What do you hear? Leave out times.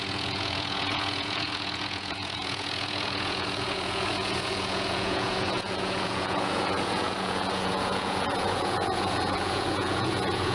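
An engine running steadily: a low hum with a constant pitch that shifts slightly a couple of times, over a broad hiss.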